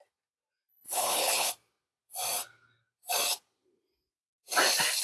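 Aerosol spray paint can hissing in four short bursts, the last one starting near the end and lasting longer.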